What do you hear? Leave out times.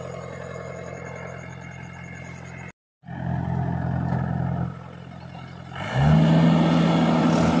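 A four-wheel-drive tractor's diesel engine running steadily.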